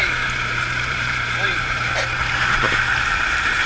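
Side-by-side UTV engine running with a steady low drone while the vehicle sits buried in deep mud, along with wind noise on the mounted camera's microphone.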